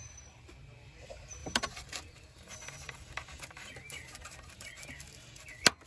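Plastic trunk trim panel being pulled loose by hand, its push clips giving scattered clicks and rattles, with a sharp snap about five and a half seconds in as a trim clip pops out.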